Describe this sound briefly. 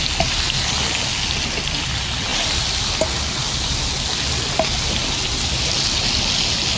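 Bacon sizzling in a hot frying pan.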